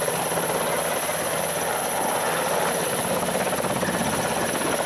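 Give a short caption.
NH90 military helicopter's twin turboshaft engines and main rotor at take-off power as it lifts off and climbs away low: a loud, steady rush with a high turbine whine over it.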